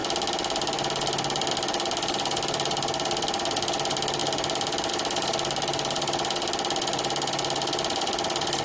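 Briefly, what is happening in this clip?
Steady mechanical whir of a film projector running.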